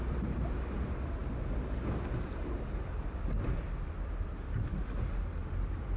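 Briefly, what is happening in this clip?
Motorboat engine running steadily over open water, with wind rumbling on the microphone.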